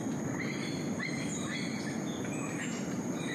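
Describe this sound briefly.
Rainforest ambience: many birds making short calls and chirps over a steady, high-pitched insect drone and a low, even rushing background.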